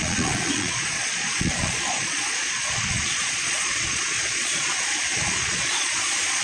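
Steady rushing hiss of a waterfall and river in the valley below, with a few soft thuds of footsteps on concrete steps.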